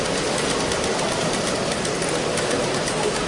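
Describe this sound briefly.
OO gauge live steam model of Flying Scotsman and its coaches running past on model track: a steady rolling noise with a scatter of faint, light clicks from the wheels on the rails.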